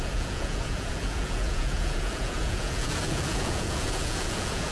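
Ocean waves breaking onto a sandy beach beside shoreline rocks: a deep rumble, then the hiss of surf washing up the sand from about halfway through, slowly fading.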